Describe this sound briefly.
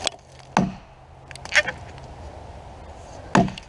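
Axe chopping into a downed log.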